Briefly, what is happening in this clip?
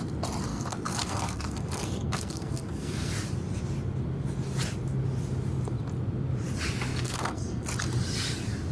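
Aluminium foil crinkling and scraping in irregular rustles as a hot foil-wrapped parcel is opened by gloved hands on a metal plate.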